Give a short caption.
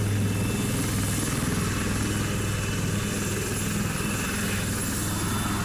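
HAL Dhruv twin-turbine helicopter running on the ground with its main rotor turning: a steady low rotor hum under a high, steady turbine whine.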